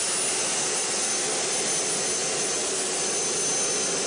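MTT Y2K turbine superbike's Rolls-Royce Allison gas-turbine engine running steadily at a standstill: a loud, even jet rush with a steady high whine.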